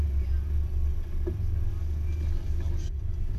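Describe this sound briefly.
Off-road 4x4's engine and drivetrain rumbling steadily at low speed while it drives over a rough dirt track.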